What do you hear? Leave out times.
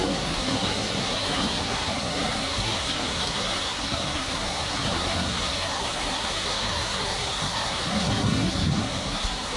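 Rain falling steadily through a thunderstorm, with low rolls of thunder.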